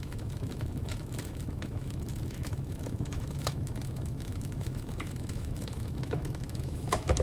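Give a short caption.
Burning firewood crackling: irregular pops and snaps over a steady low rumble.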